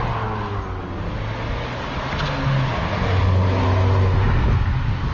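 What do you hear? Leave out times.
Audi A3 8V with a back box (rear silencer) delete exhaust driving past.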